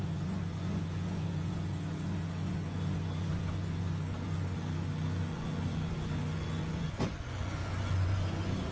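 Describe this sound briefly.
Heavy diesel truck engine running steadily, heard from inside the cab.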